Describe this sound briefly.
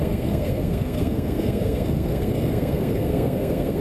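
Steady low rumble of a sled sliding fast down a groomed snow run at about 40 km/h, mixed with wind rushing over the microphone.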